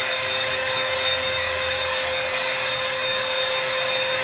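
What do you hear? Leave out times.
A household appliance's electric motor running with a steady whine.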